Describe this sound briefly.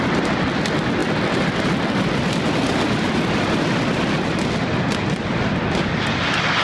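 Mascletà.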